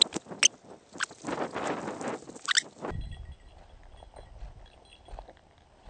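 Rustling movement through dry grass and brush, with a quick run of sharp clicks during the first three seconds; from about three seconds in only a faint, breezy background remains.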